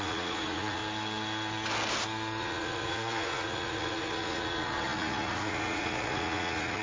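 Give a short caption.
A VeloSolex moped's small two-stroke engine running steadily.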